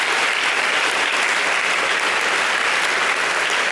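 Steady applause from a large group clapping, a dense wash of many hands.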